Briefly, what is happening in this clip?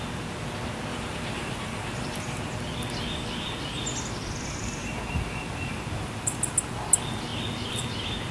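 Wild songbirds calling and singing: repeated short, fast runs of high chirping notes, with a few groups of downslurred whistled notes.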